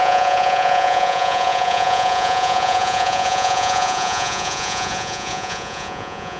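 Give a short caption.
Wood lathe running while a gouge cuts the inside of a spinning figured crotch-wood bowl, a steady hum under the rough scraping of the cut.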